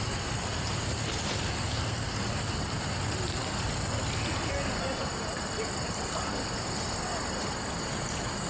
Sounds heard sitting on the shore of Kunkel Lake (Canadian Geese slapdown), Ouabache State Park, Bluffton, IN, 46714, USA
Indiana, USA, 20 October 2019, 15:26